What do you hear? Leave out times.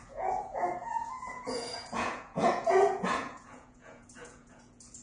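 A dog giving a run of excited whining barks and yips in several bursts.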